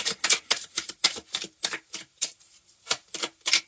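A deck of tarot cards being shuffled by hand: a quick, uneven run of card slaps and clicks, about five or six a second.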